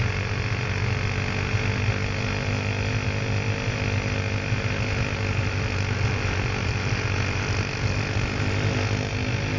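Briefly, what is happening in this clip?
Single-cylinder Honda clone engine of a dirt-oval racing go-kart running flat out near 6,000 rpm, heard on board. Its pitch dips slightly and recovers a few times as the kart goes through the turns.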